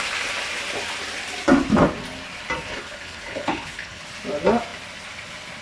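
Chicken and potatoes sizzling in a frying pan, stirred with a wooden spatula. About one and a half seconds in, a loud knock as the glass lid goes on and the sizzle becomes quieter, then scattered taps and scrapes of the spatula in a second pan of vegetables.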